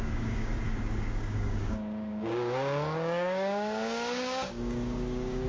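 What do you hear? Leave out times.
Ferrari F430's V8 engine under way: steady running.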